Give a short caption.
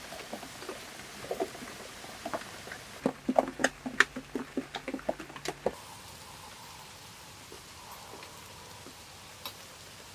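Irregular light clicks, taps and rustles of a person handling boots and shifting about on a wooden pole floor and bench.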